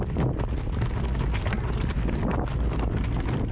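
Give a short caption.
Wind buffeting the microphone: a steady, loud low rumble with many small crackles.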